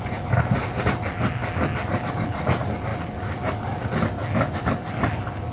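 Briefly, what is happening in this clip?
Scattered small clicks and taps of hands handling and snipping small plastic craft pieces.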